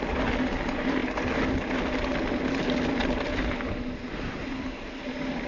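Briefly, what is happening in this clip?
Mountain bike moving along a dirt trail: rolling and rattling noise with a steady mechanical hum throughout.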